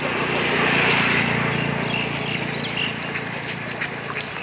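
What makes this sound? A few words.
floodwater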